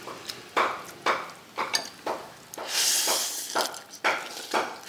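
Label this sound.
cutlery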